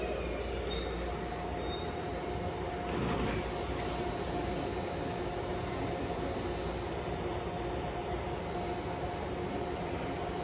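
MARTA CQ310-series rapid-transit railcars standing at the platform with doors open, their onboard equipment giving a steady hum with several held tones; one tone glides down at the start. A brief loud burst of noise comes about three and a half seconds in.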